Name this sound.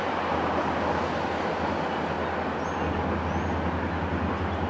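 road traffic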